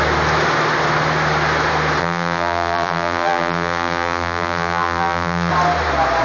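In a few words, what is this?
engine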